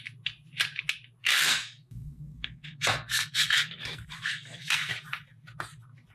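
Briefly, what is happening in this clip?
Small magnetic balls clicking and snapping together as they are handled, with irregular sharp clicks and short rattling clusters of clicks.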